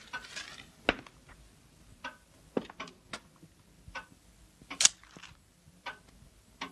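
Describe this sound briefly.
A clock ticking in a quiet room.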